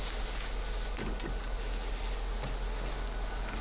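Electric motor of the second-row seat in a 2022 Mercedes GLE350 whirring steadily as the seat drives forward for third-row entry, with a few faint clicks.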